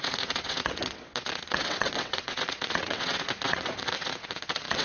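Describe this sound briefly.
Fireworks going off: a dense, unbroken crackle of many rapid pops.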